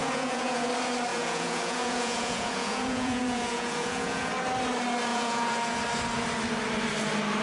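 A pack of Junior TKM race karts running at racing speed, several two-stroke engines sounding at once, their pitches rising and falling as the karts speed up and slow through the corners.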